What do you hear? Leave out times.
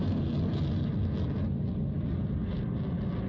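Rocket motor of a launched missile: a loud, even rushing noise with crackle.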